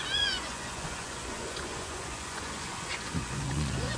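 A spotted hyena cub gives one short, high-pitched squeal that rises and falls, about half a second in; the rest is near silence.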